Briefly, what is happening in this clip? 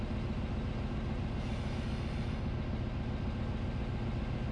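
Diesel-electric freight locomotive's engine running steadily, heard close up from the outside of the moving locomotive.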